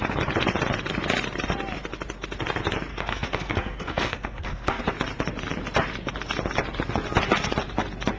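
Paintball markers firing rapid strings of shots from several players at once, a dense run of sharp pops, many a second, that overlap and never stop.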